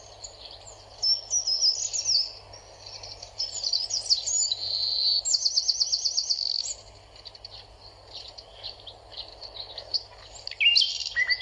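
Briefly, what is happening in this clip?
Small songbirds singing.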